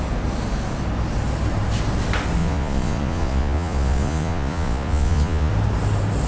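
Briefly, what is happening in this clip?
Continuous uneven rubbing and rustling, with a low rumble, from a hand wiping across an interactive touchscreen board to erase writing.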